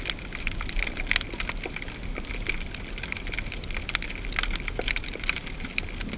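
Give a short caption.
Underwater ambience heard through a camera's waterproof housing: a faint steady hiss full of small, scattered crackling clicks.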